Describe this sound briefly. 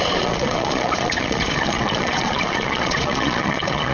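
Underwater sound of a scuba diver's regulator, heard through the camera's waterproof housing.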